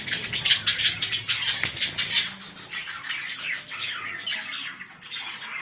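Zebra finches chirping rapidly and continuously, a dense chatter of short high calls that is busiest in the first half and thins a little later.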